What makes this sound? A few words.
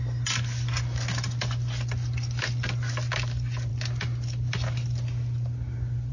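plastic stencil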